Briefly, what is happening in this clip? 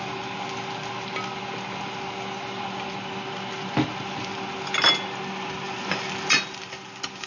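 A metal spoon stirring diced onions frying in oil in an enamel pot.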